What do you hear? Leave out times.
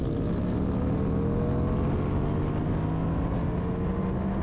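Racing motorcycle engine at high revs, heard from an onboard camera on the bike, its pitch climbing repeatedly as it accelerates and dropping briefly at each change of gear.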